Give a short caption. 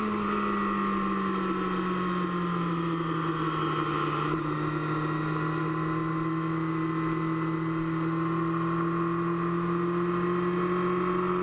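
Motorcycle engine running at highway cruising speed, with steady wind rush.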